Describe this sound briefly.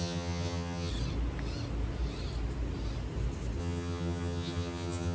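Axial SCX24 micro RC crawler climbing a dirt and rock slope: its tyres scrape and crackle over dirt and stones in short scratchy bursts several times, over a steady low rumble.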